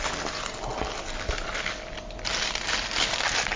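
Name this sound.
aluminium foil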